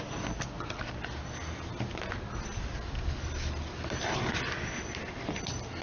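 Handling noise from working at an open car door: a scattering of light clicks and knocks, with a couple of brief scraping rustles in the second half, over a faint steady low hum.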